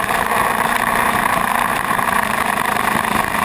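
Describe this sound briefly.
Suzuki GS500 motorcycle's parallel-twin engine running at road speed under a steady rush of wind and road noise, its engine note shifting pitch several times as the rider changes gear or throttle.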